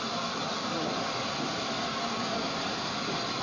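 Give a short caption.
Steady hiss of steam from the A1 Pacific steam locomotive 60163 Tornado standing at the platform.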